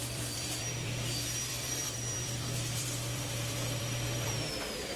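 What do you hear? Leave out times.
Table saw running while a board is pushed through the blade on a crosscut sled.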